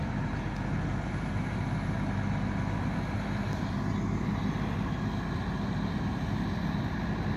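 Fire truck engine running steadily with a low, even hum.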